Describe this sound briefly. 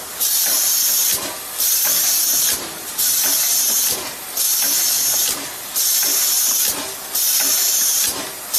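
Rotary bottle cap liner inserting machine running.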